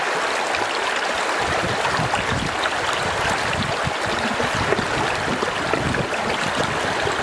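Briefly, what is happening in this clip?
Shallow stream rushing over rocks, a steady, continuous sound of running water.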